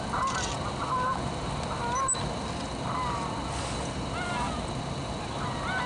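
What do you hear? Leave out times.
Geese honking, a run of short calls repeated many times, some overlapping.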